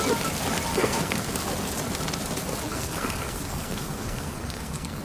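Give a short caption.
A herd of goats moving through a field: a few short calls over a steady rustling hiss, all fading out slowly.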